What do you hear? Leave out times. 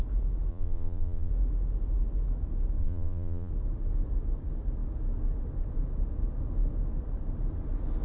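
A road vehicle being driven: a steady low rumble of engine and tyre noise that holds unchanged throughout.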